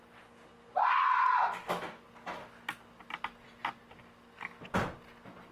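A short, loud scream about a second in, followed by a run of light knocks and clicks, over a steady low hum.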